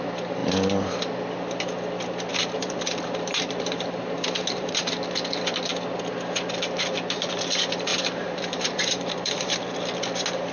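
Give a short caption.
Plastic and metal parts of an HP DeskJet inkjet printer clicking, tapping and rattling as they are handled and pried loose, with many small irregular clicks over a steady low hum.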